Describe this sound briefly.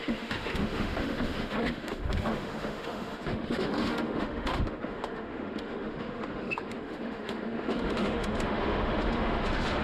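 Mountain bike rolling over rough rock: tyre rumble with many rattles and clicks, and wind on the microphone.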